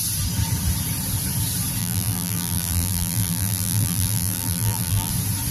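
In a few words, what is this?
water tap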